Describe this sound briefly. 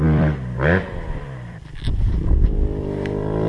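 Motocross bike's single-cylinder four-stroke engine, a Honda CRF250R, revving hard and backing off over and over as it rides the track, its pitch rising and falling with each throttle burst and gear change.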